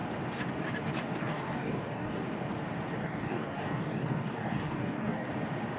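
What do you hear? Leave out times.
Semi-truck cruising at highway speed, heard from inside the cab: a steady drone of the diesel engine mixed with tyre and road noise.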